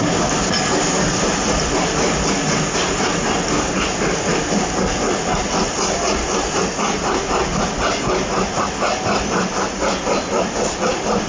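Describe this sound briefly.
Steam locomotive chuffing in a steady, even rhythm as the train pulls away, growing gradually fainter.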